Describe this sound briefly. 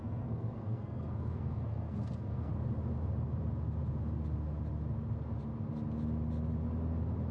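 Cabin sound of a Volkswagen Golf Mk5 GTI Edition 30 with its 2.0-litre turbo four-cylinder pulling along at low speed: a steady low drone of engine and road noise.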